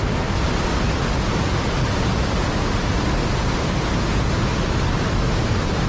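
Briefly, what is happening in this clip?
Iguazú Falls: the steady, loud rush of the falling water and the white-water rapids below.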